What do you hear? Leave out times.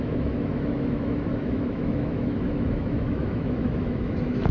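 An R160 subway car pulling out of the station and picking up speed into the tunnel, heard from inside the car. A steady low hum and the running noise of the wheels on the track slowly grow louder.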